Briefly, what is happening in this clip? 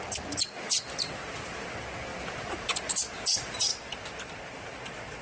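Baby macaque squeaking.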